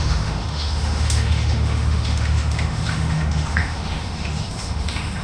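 Golden retriever puppies eating from bowls: many small wet smacks and clicks of lapping and chewing, over a low steady hum.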